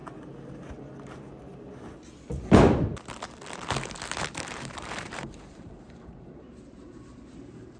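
A thump about two and a half seconds in, then a couple of seconds of crinkling and tearing as the small wrapper of a vending-machine disposable razor is torn open by hand.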